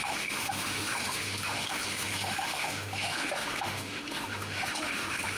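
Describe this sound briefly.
Whisk beating thin tomato soup in an enamel pot: steady liquid sloshing and swishing, with small clicks of the whisk against the pot.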